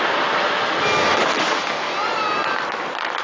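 Fireworks show going off: a dense rumble of bursts that eases off, two sharp bangs about a second in, then a quick run of sharp cracks from aerial shells near the end.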